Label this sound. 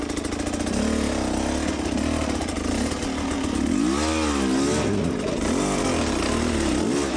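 dirt bike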